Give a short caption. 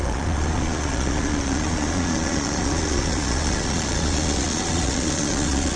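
Diesel engines of a red DB regional multiple unit running as the train moves slowly along the platform.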